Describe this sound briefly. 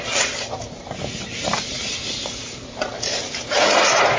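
Gloved hands squeezing and kneading wet, foamy Gain laundry-detergent paste in a plastic tub.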